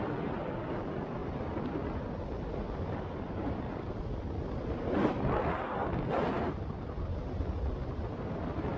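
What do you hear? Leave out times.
Wind buffeting the action camera's microphone while riding a scooter, with road rumble beneath.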